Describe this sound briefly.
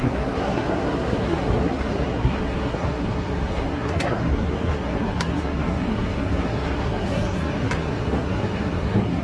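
Steady, loud rush and hum of air-conditioning airflow in a parked Boeing 737-800 during boarding.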